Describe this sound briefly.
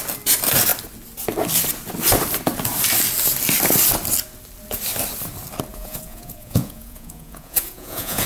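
Scissors snipping and cardboard tearing as a paperboard box is cut open, in irregular bursts with several sharp clicks.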